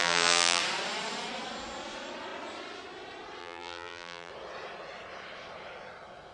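A radio-controlled model Hawker Hunter jet flying past: its engine sound peaks about half a second in, then drops in pitch and fades as it flies away.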